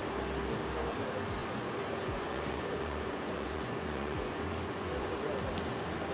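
Steady high-pitched chirring of insects that does not let up, over a low rumble.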